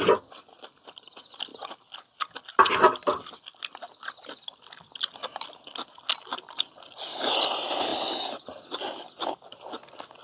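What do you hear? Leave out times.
People eating ramyeon: noodle slurping and chewing with small clicks of chopsticks and bowls.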